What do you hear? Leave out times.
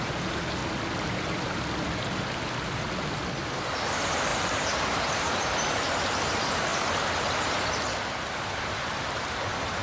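Shallow creek running over stones and gravel, a steady rushing water sound.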